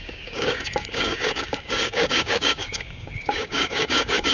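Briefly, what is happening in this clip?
A Bahco Laplander folding saw cutting a stop cut around a sweet chestnut log, in bursts of quick back-and-forth strokes with short pauses between them.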